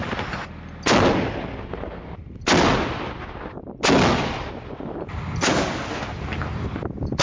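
Five artillery blasts from an M101 105 mm howitzer firing live rounds, about a second and a half apart, each a sudden loud report trailing off over about a second.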